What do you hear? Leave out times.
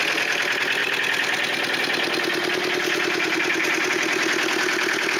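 Microcar MC2 microcar's engine idling steadily, a noisy, fast, even clatter.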